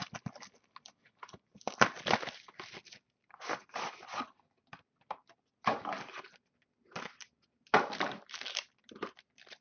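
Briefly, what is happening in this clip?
Wrapper of a pack of football trading cards being torn open and crinkled: a run of irregular ripping and rustling bursts.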